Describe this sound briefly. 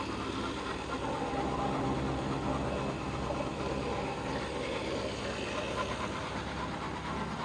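Steady running noise of a vehicle engine, a constant low hum under a dense rushing noise.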